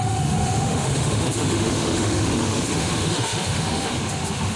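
Diesel locomotive running light past at close range, its engine rumbling low and loudest mid-way as it goes by. A steady high tone is heard at the start and again near the end.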